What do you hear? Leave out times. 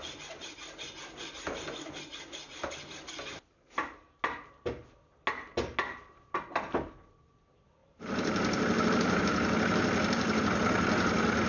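Metal cutting in stages.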